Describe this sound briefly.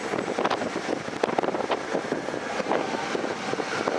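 Bicycle riding in a large group on a paved road: steady tyre and road noise with a constant crackle of small rattles and clicks from the bike.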